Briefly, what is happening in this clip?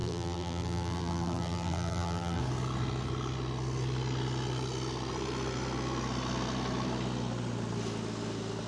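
JCB 3DX backhoe loader's diesel engine running steadily as the machine drives up carrying a full bucket of aggregate.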